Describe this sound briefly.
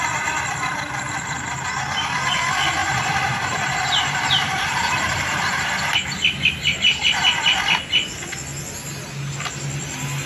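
Small birds chirping.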